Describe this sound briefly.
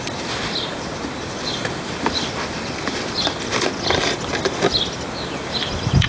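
Birds chirping in the background, short repeated chirps throughout.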